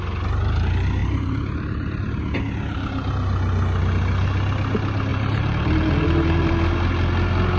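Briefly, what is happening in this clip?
New Holland Dabung 85 tractor's diesel engine running under load as it pushes soil with its front blade.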